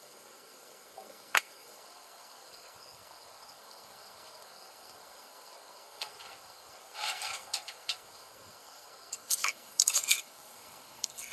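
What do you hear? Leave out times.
Steady insect chirring, crickets with a faint high trill, under a few sharp clicks and clatters of cooking things being handled.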